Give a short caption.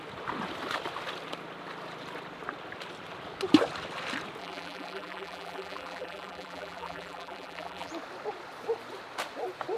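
Shallow river water flowing and splashing.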